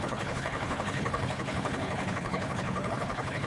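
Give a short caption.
An engine running steadily with a fast, even pulsing beat.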